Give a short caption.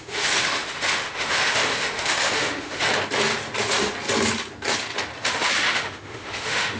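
Thin wrapping paper rustling and crinkling in irregular crisp crackles as it is pulled off a roll of coloured paper by hand, with a few quieter pauses.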